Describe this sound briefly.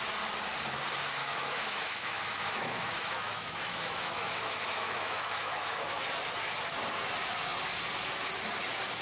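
High-pressure water jet spraying onto a Caterpillar 992K wheel loader's steel bucket and tyres: a loud, steady rushing hiss of water.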